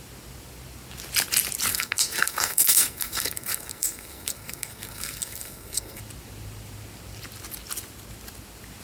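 Glossy pink glitter slime being pulled and stretched by hand, crackling and popping as it stretches and tears, a thick run of pops about one and a half seconds in, then a few scattered pops as it is folded up.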